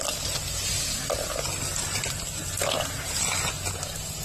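Whole crabs tipped from a steel plate into a clay pot of hot oil: a few separate knocks as they drop in and knock against the pot, the loudest about three seconds in, over a low steady rumble.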